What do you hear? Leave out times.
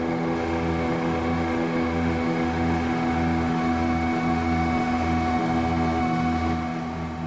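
Boat engine running steadily.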